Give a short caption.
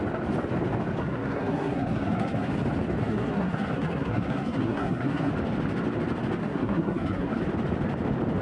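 Loud, steady running noise of two trains moving side by side at speed: wheels on the rails, and the ČSD class 556.0 2-10-0 steam locomotive 556.0506 working alongside the coach.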